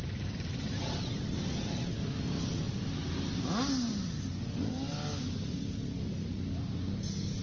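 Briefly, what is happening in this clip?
A slow column of many motorcycles riding past, their engines rumbling steadily with revs rising and falling.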